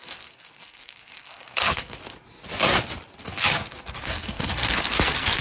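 Clear plastic clothing packaging crinkling and tearing as it is handled and pulled open, in a run of sharp rustles, the loudest a little under two, about three and about three and a half seconds in.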